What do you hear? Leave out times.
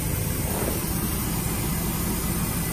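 Helicopter in flight heard from inside the cabin: a loud, steady drone of rotor and engine, heaviest in the low end.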